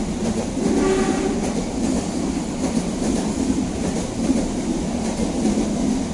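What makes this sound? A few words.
cicada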